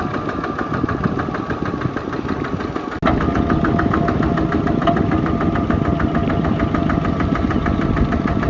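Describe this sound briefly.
Two-wheel walking tractor's single-cylinder diesel engine running steadily with a diesel clatter as it pulls a net along.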